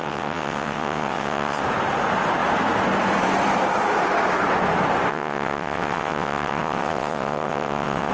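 Street traffic noise: a vehicle passing, swelling to its loudest about three and a half seconds in and then slowly fading.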